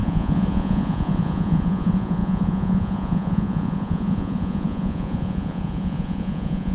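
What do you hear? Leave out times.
TransPennine Express Class 185 diesel multiple unit running into the platform: a steady diesel engine hum with wheel and rail rumble.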